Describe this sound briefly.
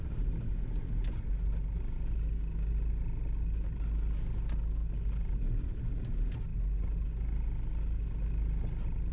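Boat engine idling, a loud steady low drone heard inside the cabin.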